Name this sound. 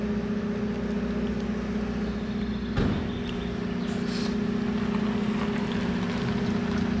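motor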